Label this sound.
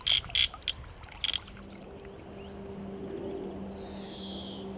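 fish splash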